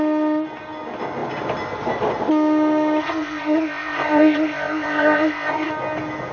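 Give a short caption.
A narrow-gauge train passing close, its cars' wheels clattering over the rails with the locomotive running.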